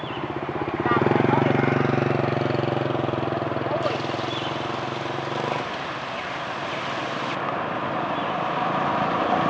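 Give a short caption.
Motor vehicle engines on a road: a motorcycle passing.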